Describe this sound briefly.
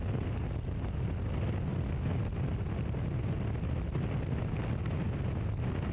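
Motorbike riding at road speed, heard through a handlebar-mounted action camera's built-in microphone: steady, loud wind rumble on the mic over the engine and road noise.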